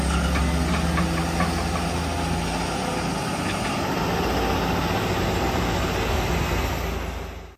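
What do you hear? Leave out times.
Heavy diesel construction machinery, a wheel loader and an excavator, running loudly while moving sand, with a few sharp metallic clicks and clanks.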